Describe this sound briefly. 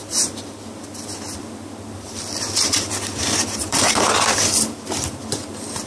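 Paper CD booklet rustling as it is handled and unfolded, with a few sharp clicks from the clear plastic CD case.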